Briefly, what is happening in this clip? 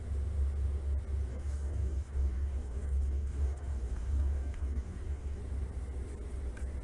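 Steady low rumble of a paint booth's air handling.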